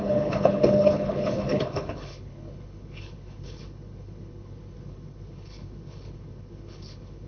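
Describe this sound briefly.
Hotpoint WMA34 washing machine in its main wash.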